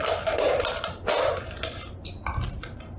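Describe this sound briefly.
Thin plastic water bottle crackling and clicking as it is handled, with a straw being forced through holes in its sides using a screwdriver.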